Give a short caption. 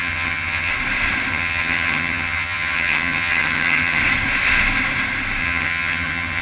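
Motorcycle engine running steadily as the bike rolls downhill, with a thin whine.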